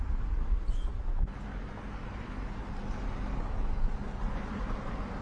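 Steady outdoor background noise: a low rumble with hiss over it, changing abruptly about a second in.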